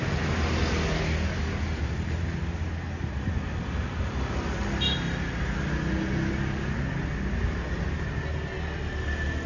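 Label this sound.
motor scooter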